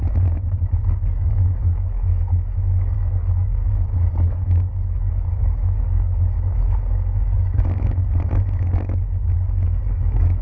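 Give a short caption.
Bicycle riding over a brick-paved street, heard through a handlebar-mounted GoPro.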